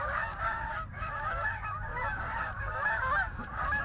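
A large flock of Canada geese honking continuously, dozens of short calls overlapping with no break, as the birds land and settle in the field.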